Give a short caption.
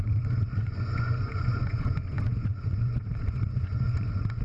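Mountain bike descending a rough gravel trail at speed, heard from a handlebar-mounted camera: wind buffeting the microphone in a steady low rumble, with tyres rolling over gravel and frequent small clicks and rattles from the bike.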